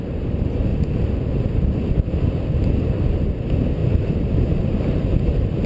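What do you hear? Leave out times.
Steady wind rumble buffeting the microphone of a GoPro HD Hero mounted on a moving vehicle, with the vehicle's running noise mixed in underneath.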